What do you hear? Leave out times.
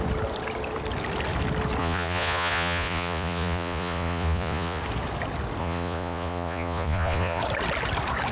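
Stream flowing steadily, gurgling and lapping.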